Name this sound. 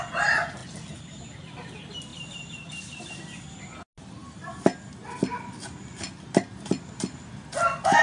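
rooster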